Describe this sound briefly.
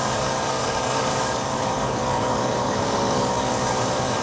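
Vintage Ski-Doo Olympique snowmobile's two-stroke engine running steadily while riding, its pitch drifting gently up and down with the throttle.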